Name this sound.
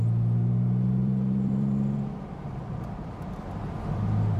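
car engine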